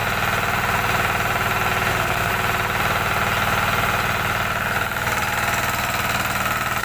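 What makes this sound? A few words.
diesel engine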